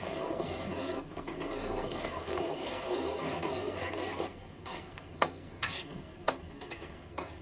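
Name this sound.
frying pan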